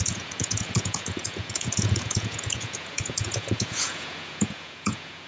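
Typing on a computer keyboard: a quick run of keystrokes for about four seconds, then two separate key clicks near the end.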